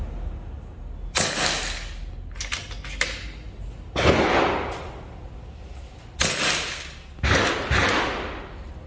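FX Crown MK2 .22 PCP air rifle being fired four times, a second or two apart. Each shot is a sharp report with a short decaying tail. Lighter clicks come between the first two shots.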